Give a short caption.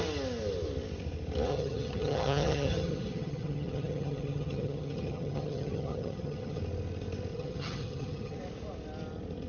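A gas chainsaw revved in short bursts, each rising and falling in pitch, as it makes small cuts.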